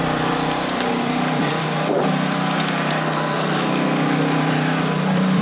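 A steady low motor or engine hum made of several held tones, with one brief short sound about two seconds in.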